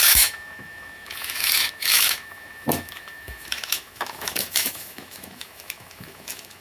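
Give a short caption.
Metal Beyblade top spinning in a plastic stadium, a faint steady whine under quiet handling noise.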